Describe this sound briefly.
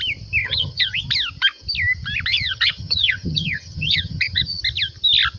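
Many small birds chirping rapidly and continuously: short, high, downward-sliding chirps overlapping one another, over a low fluttering rumble.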